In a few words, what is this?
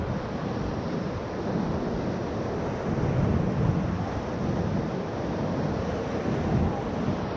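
river rapids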